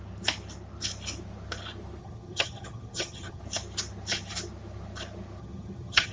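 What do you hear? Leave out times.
A kitchen knife slicing ginger, the blade clicking sharply on the cutting surface at an irregular pace, some cuts in quick runs.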